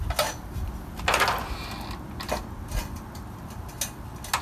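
Handling noises at a miter saw as a length of rusty steel bar is positioned for cutting: a few light clicks and knocks, and one longer scrape of metal about a second in. The saw motor is not running.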